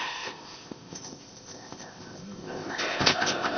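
Studio audience laughter after the line, with scattered small knocks, then a door latch and the door being pulled open near the end.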